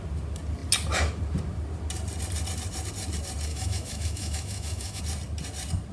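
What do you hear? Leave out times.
A hand tool scraping over the plastic body shell of a 1:24 scale model car.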